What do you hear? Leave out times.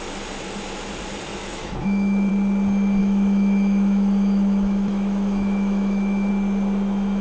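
Elegoo OrangeStorm Giga large-format 3D printer running a print: a steady whir of its fans with faint rising and falling whines from the stepper motors moving the print head.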